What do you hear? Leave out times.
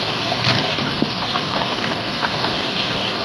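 Vegetable and fish broth boiling in an aluminium wok.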